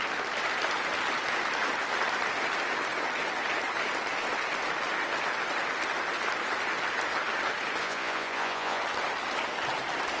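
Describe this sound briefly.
A large audience applauding in a long, steady round of clapping at the close of a speech.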